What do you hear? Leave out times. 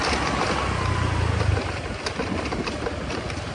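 Motorcycle running at riding speed on a dirt track, with wind noise on the microphone and a few sharp clicks.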